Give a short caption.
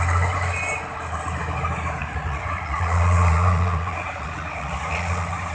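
Heavy diesel dump trucks and a bulldozer running and manoeuvring: a low engine rumble that swells and fades as the machines move.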